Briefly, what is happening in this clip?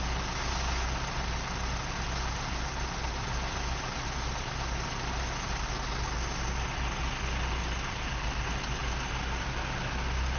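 Diesel engine of a Sakai SV526D vibratory road roller running with a low, steady rumble at idle.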